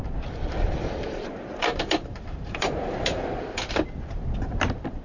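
Camp pantry being rummaged through: a string of sharp clicks and knocks from items, latches and lids being handled, the loudest about one and a half and two and a half seconds in, over a low steady rumble.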